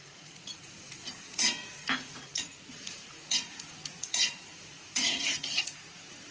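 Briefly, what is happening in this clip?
Metal spatula scraping and knocking against an aluminium kadai of hot oil, with clinks from a small steel bowl, in irregular scattered strikes.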